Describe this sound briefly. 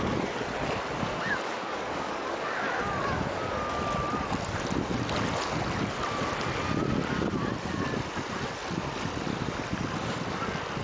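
Small sea waves lapping and washing in shallow water along a rocky shore, with wind buffeting the microphone in gusts that come and go.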